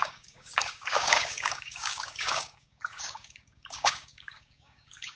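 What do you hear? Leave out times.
Shallow muddy water splashing and sloshing in irregular bursts as hands and feet churn through it while groping for fish, with quieter pauses between the bursts.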